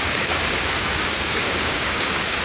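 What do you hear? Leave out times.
Steady rain falling on leafy ground plants: an even hiss with scattered individual drops ticking on the leaves.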